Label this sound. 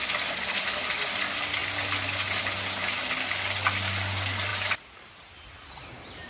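creek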